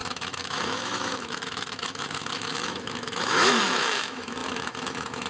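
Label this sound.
pickup truck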